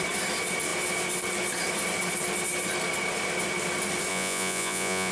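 Hands rolling a snake of polymer clay on a marble tabletop: a faint soft rubbing over a steady electrical hum, with one sharp click just after the start and a smaller one near the end.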